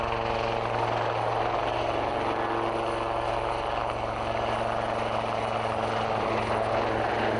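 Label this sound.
helicopter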